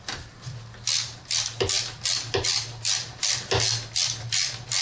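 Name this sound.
ratchet wrench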